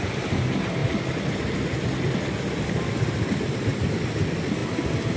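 Mountain stream water rushing steadily, with a low, uneven rumble underneath.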